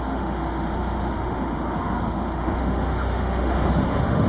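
Small fishing boat's inboard engine running steadily under load as it tows another boat on a line.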